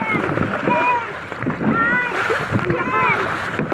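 Dragon boat paddles splashing through choppy water with each stroke, under repeated short, high-pitched shouts from the crew.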